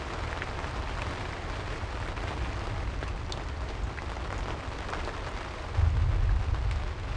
Chapel Fields, Helperthorpe, Malton, UK - inside poly tunnel ... outside thunderstorm ...
inside poly tunnel ... outside thunderstorm ... mics through pre-amp in SASS ... background noise ...